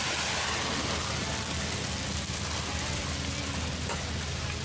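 A splash as a person jumps feet-first off a sailboat's stern into the sea, loudest in the first second, then steady rain hissing on the sea surface.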